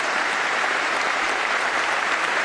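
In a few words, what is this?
audience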